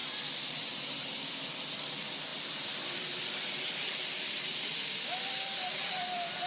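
Triple-jet-engine pulling tractor's turbines running: a loud, steady jet roar and hiss that grows stronger in its high end over the last few seconds.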